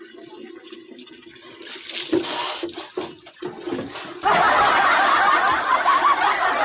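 Bucket bath: a few knocks of a water dipper against the bucket, then from about halfway a sudden steady splash of water poured over a body onto a concrete floor.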